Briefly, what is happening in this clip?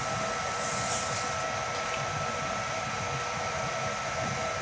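Metal lathe running steadily, spinning its magnetic chuck for polishing the freshly lapped face, with a constant high whine over a steady rushing hum.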